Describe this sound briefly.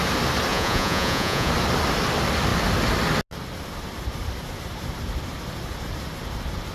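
Mountain stream and small waterfall rushing over rocks: a steady, even roar of falling water.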